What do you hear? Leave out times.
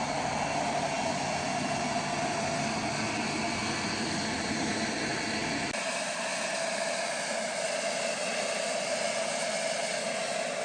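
Turbine-powered RC scale helicopter (JetCat SPT5 turbine mechanics) in flight: the turbine's high steady whine with the main rotor.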